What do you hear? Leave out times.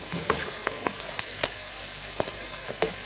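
Mushrooms frying in hot oil in a pot, sizzling steadily, while a spoon stirs them and clicks against the pot now and then.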